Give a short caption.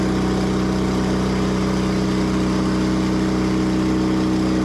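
Engine of a Timber Harvester bandsaw mill running steadily.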